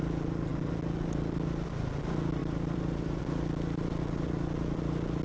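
Motorcycle engine running at a steady pitch while riding, with a brief dip in its note about two seconds in.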